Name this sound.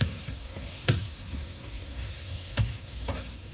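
frying food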